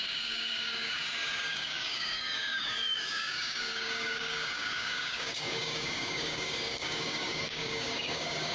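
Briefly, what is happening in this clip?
Bandsaw running and cutting through a thick block of wood, a steady machine noise throughout.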